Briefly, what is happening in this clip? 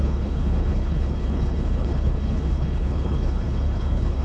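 Helicopter in flight: a loud, unbroken drone of engine and rotor, heaviest in the low end, with a faint steady high whine over it.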